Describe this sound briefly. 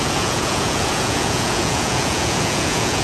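Steady rushing of a glacial mountain river flowing fast.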